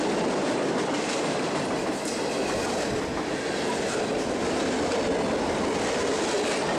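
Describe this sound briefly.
Freight cars rolling past at close range: a steady loud rumble of steel wheels on the rails with clickety-clack over the rail joints.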